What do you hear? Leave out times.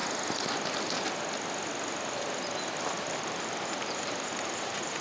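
Hooves of a ridden Percheron–Haflinger cross horse on a gravel lane.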